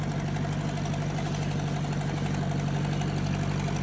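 1956 Ford 800 tractor's four-cylinder gasoline engine running steadily and quietly while the tractor drives along.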